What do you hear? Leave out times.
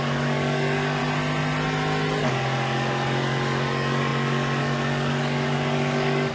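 Corvette C6 ZR1-based race car's V8 engine at full throttle on a straight.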